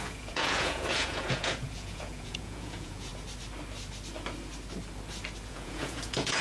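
Hands handling a small paper tag and an ink dauber on a cutting mat: brief scratchy rustles and light taps near the start, about half a second in, and a louder cluster near the end.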